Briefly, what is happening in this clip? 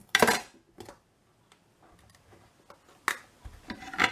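Kitchen knife cutting into green bell peppers on a cutting board, coring out the stems and seeds: irregular crunches of the blade through the pepper flesh and knocks against the board, with a few louder knocks.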